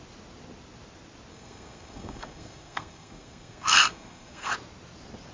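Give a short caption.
Small metal putty knife scraping filler: a few light scrapes and taps.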